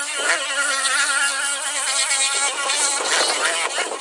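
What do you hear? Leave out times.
Handheld orbital car waxer running, its small motor buzzing steadily as the soft pad, loaded with rubbing compound, is worked over an oxidized plastic headlight lens. The pitch wavers slightly as the buffer is pressed and moved.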